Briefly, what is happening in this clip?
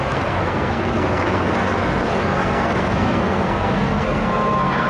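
Steady low engine drone of ships passing close offshore, over a hiss of wind and water.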